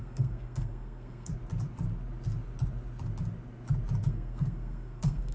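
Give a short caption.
Computer keyboard typing: a run of irregular key presses, some in quick bursts.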